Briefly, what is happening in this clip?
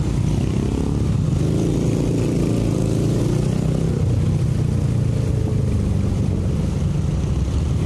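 Motor scooter riding in road traffic: a steady low engine and road drone.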